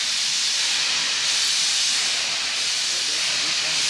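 LMS Stanier 8F steam locomotive venting steam in a loud, steady hiss that cuts off suddenly at the very end.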